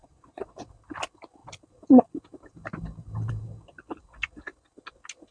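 Close-miked chewing and wet mouth sounds of a person eating meatball soup with noodles: many small irregular clicks and smacks, with one louder mouth sound about two seconds in and a low hum from the closed mouth around three to four seconds in.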